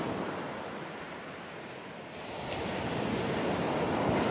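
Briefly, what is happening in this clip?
Sea surf breaking on a pebble beach.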